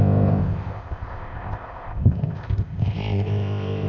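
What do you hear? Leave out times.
Dodge RAM pickup truck's engine revving hard as the truck is driven fast on loose quarry gravel, its pitch rising and falling through several long bursts of acceleration with short drops in between.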